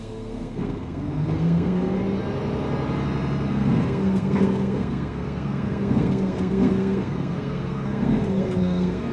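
Front-load garbage truck's diesel engine heard from inside the cab as the truck moves off, its note rising and falling several times as it picks up speed. A brief hiss right at the start.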